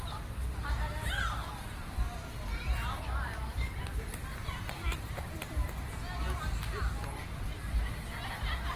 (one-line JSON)
{"title": "Zhongshan Park, 羅東鎮集祥里 - in the Park", "date": "2014-07-27 17:00:00", "description": "In the park, Children's play area, Traffic Sound", "latitude": "24.68", "longitude": "121.77", "altitude": "12", "timezone": "Asia/Taipei"}